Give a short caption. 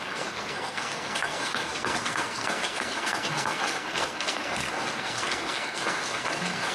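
Audience applauding steadily.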